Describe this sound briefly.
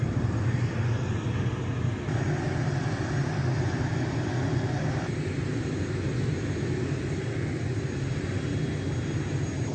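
Steady low drone of a parked airliner's engines running, heard first inside the passenger cabin with murmuring passengers.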